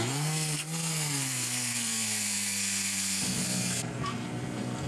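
Portable fire pump engine revs up sharply, then its pitch sinks slowly as it settles under load, over a steady hiss. About three and a half seconds in, a cut brings in another pump engine running steadily, and the hiss stops soon after.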